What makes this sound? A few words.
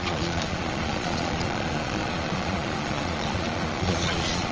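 pressure cooker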